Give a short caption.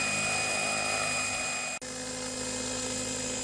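Radio-controlled 600/700-size scale Bell 222 helicopter flying: steady rotor noise with a constant whine from the drive. It dips briefly at several edits.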